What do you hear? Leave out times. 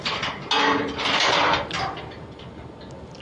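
Metal gate rattling and clanking as its lock or latch is worked by hand, in a series of irregular knocks and scrapes.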